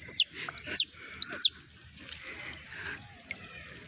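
Three loud, high chirps from a bird, about half a second apart, each rising and then falling in pitch.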